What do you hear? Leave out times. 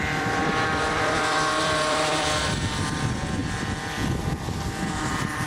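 Small two-stroke Kid Kart engines buzzing as the karts race around the track. Several engine notes overlap, their pitch drifting up and down as the karts speed up, slow for corners and pass.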